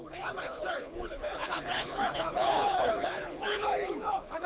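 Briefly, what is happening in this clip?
Crowd of spectators chattering and calling out, many voices overlapping, around a street boxing match.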